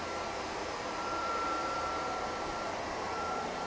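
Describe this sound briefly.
Redroad 17 Lite cordless stick vacuum on turbo mode.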